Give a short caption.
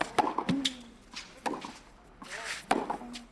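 Tennis rally on a clay court.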